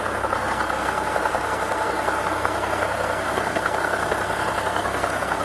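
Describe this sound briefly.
Caterpillar 3406 inline-six diesel engine of a Kenworth W900 idling steadily, heard close to the open engine bay.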